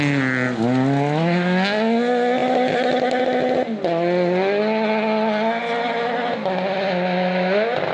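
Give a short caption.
Rally car engines at full throttle on a gravel stage, the revs climbing and dropping again and again through gear changes and corners.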